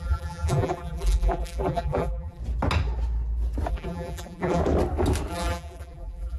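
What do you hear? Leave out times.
Knocks, clunks and clicks of a bare two-stroke motorcycle engine case being handled and turned over on a cardboard-covered bench.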